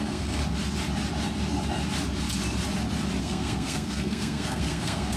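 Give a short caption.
Hands scrubbing shampoo lather into an Alaskan Malamute's wet fur: a quick, irregular run of soft rubbing strokes over a steady low hum.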